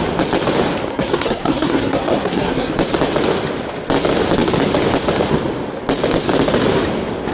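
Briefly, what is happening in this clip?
Aerial fireworks going off in quick succession: a dense, rapid crackle of bursts and pops.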